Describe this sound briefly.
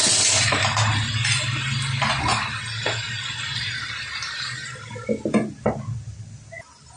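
Cookware clattering at a steel karahi.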